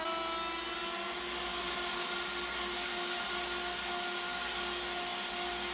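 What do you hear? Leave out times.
Table-mounted wood router switched on.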